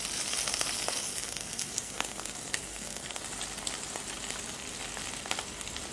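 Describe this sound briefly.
Shrimp sizzling in olive oil in a nonstick frying pan.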